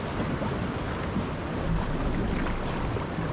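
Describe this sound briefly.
Sea water lapping and splashing around a sea kayak as it is paddled, with wind on the microphone.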